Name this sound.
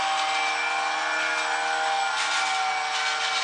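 RC airplane motor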